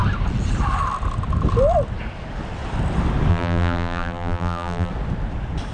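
Wind buffeting the microphone in a steady low rumble, over the wash of waves against the jetty.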